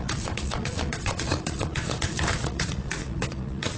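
A deck of tarot cards being shuffled by hand: a quick, uneven patter of card clicks.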